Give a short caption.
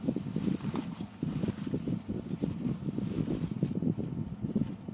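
Thin plastic cling film and a plastic bag rustling and crinkling as they are peeled back from a foam takeaway box.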